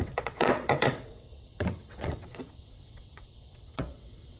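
A handful of short, sharp knocks and clicks, spaced irregularly, from plastic body panels being handled on a Honda Talon side-by-side.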